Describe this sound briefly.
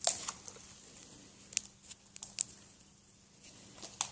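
Plastic packaging of a small blind-pack toy crinkling and crackling as it is picked and torn at by hand, in faint, irregular sharp crackles; the package is hard to get open.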